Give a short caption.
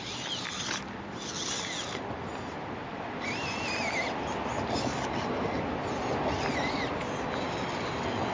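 Small electric motor and gearing of a 1/24-scale RC rock crawler running as it crawls over rock, building gradually louder, with the tyres scrabbling on the stone.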